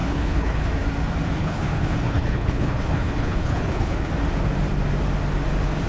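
Inside a moving city bus: steady, loud engine drone with a low hum, and road noise while driving.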